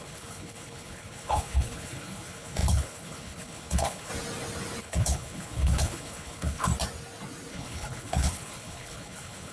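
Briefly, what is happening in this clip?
Computer mouse clicking, about ten faint sharp clicks at irregular intervals, some in quick pairs, over a faint steady hum.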